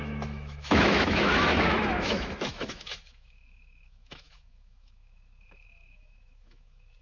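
A loud bang about half a second in that dies away over about two seconds, followed by a quiet night ambience in which a cricket chirps in short trills, with a few faint clicks.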